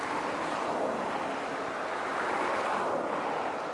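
Twin-engine jet airliner's engines at take-off power during the take-off roll: a steady, broad rush of jet noise.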